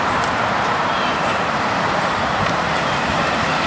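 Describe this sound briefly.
Steady outdoor street background noise, an even hiss with a few faint short high chirps.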